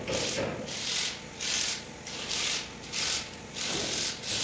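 Rhythmic hand rubbing strokes across the metal of a Weichai diesel truck engine block, about two strokes a second, a dry scraping like sanding or filing as the block surface is cleaned up.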